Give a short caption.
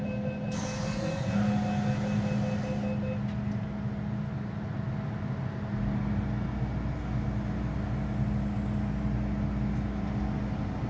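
MTR M-Train heard from inside a passenger car, running with a steady rumble and hum.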